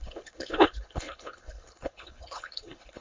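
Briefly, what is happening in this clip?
Water dripping and splashing in a plastic basin as crab legs are washed and scrubbed by hand with a sponge: small irregular drips and splashes.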